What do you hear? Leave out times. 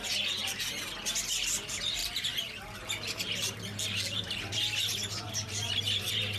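A large flock of caged budgerigars, with cockatiels among them, chattering and chirping continuously in a dense, high twittering.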